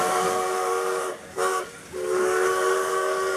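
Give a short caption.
Replica Shay geared steam locomotive passing with steam hissing.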